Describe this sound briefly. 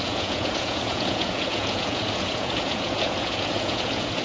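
Steady rushing of flowing stream water.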